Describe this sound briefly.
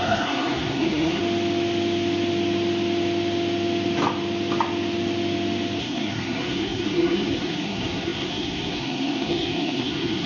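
Edge banding machine running with a steady, even hum.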